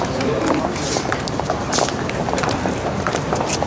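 Footsteps of several people walking on pavement, irregular shoe clicks, with scattered voices around them.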